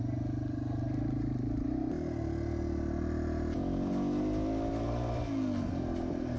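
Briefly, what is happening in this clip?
Yamaha TW200's single-cylinder engine running under way on a dirt track.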